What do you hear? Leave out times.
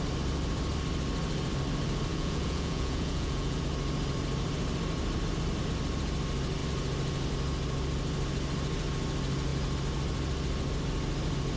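Helicopter in flight: steady turbine and rotor noise, a loud continuous drone with a low hum and a fainter high whine.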